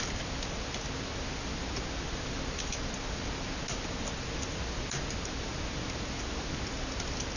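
Computer keyboard keys clicking, a few scattered keystrokes rather than fast typing, with two sharper key strikes about three and a half and five seconds in.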